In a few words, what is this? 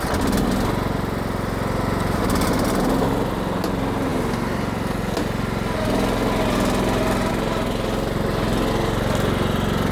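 riding mower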